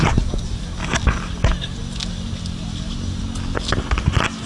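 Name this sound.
camera handling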